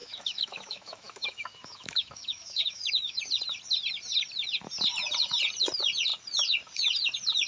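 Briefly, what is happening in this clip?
Chicks peeping without pause: a dense chorus of quick, high, falling peeps.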